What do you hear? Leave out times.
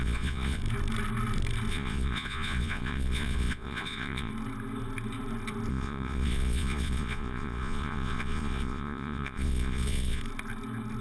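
Beach cruiser bicycle rattling and rumbling loudly over cobblestones, the jolts shaking the handlebar-mounted camera.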